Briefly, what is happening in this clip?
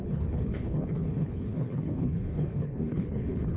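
A moving LHB passenger coach rumbling along the rails, heard from aboard the train, with faint wheel clicks.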